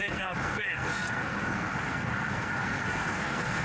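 Steady road and tyre noise of a moving car heard inside its cabin, with a thin steady tone running through it.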